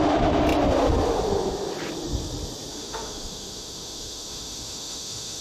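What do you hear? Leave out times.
Briggs & Stratton Vanguard engine and high-pressure pump of a sewer jetter running with the water jet spraying.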